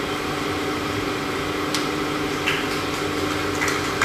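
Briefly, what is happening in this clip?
Steady electrical hum, mainly one low tone with fainter tones above it, as from the hall's electric fans and sound system.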